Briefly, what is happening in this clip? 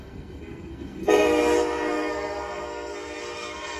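Diesel freight locomotive's air horn sounding the grade-crossing signal: two long blasts, one short and a final long one, over the low rumble of the approaching locomotive.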